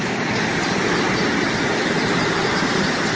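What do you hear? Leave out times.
Ambulance engine running as the vehicle drives slowly past, without a siren.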